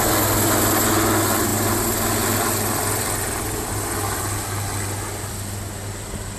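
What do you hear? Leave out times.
HAL Dhruv twin-turboshaft police helicopter flying overhead.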